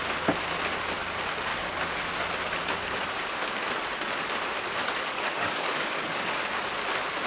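Steady rain falling, an even hiss of drops with no break, and one faint click about half a second in.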